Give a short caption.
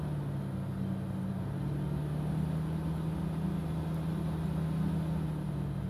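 Vehicle engine droning at a steady cruise over road noise.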